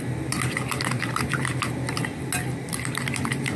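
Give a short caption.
Metal spoon clicking and scraping against a glass bowl in quick, irregular strokes while stirring a mayonnaise-and-ketchup sauce, over a low steady hum.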